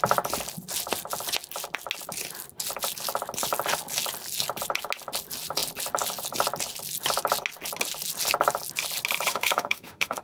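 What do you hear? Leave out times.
Wooden spoon mixing bibimbap in a stainless steel bowl, stirring rice with radish salad, kimchi, tuna, egg, gochujang and sesame oil. Wet, sticky mixing goes on without a break, with many short scrapes and taps of the spoon against the metal bowl.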